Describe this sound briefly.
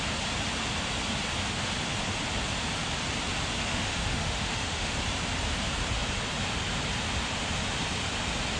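Scaleber Force waterfall on Black Gill Beck running high after heavy rain: water pouring over the falls in a steady, loud rush.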